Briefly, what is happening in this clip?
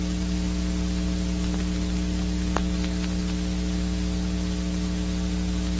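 Steady electrical mains hum with a light hiss, the background noise of an old film soundtrack.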